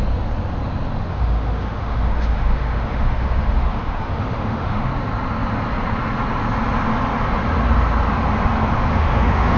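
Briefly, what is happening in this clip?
Street ambience: a steady low rumble of road traffic.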